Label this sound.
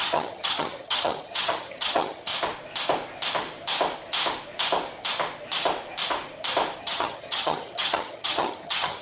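jump rope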